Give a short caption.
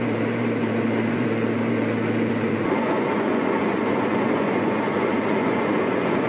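Steady, loud drone of an airliner's engines in flight, heard from inside the aircraft, with a low steady hum in two stretches and small sudden changes in the noise at several cuts.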